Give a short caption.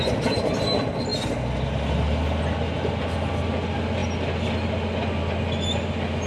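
Komatsu bulldozer's diesel engine running steadily under load while pushing sand.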